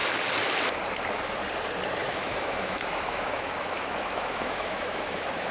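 Small mountain stream running over rocks and little cascades, a steady rushing of water that becomes slightly quieter about half a second in. A faint click near the middle.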